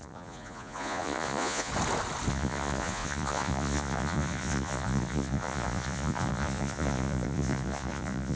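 A swimmer's front-crawl strokes splashing in the sea, a continuous churn of water that starts about a second in.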